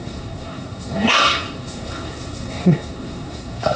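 A puppy barks once, sharp and high-pitched, about a second in; a brief, lower, falling sound follows near the three-second mark.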